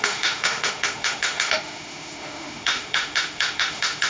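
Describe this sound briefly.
Blacksmith's hand hammer forging a steel knife blank from a piece of brake disc rotor on an anvil.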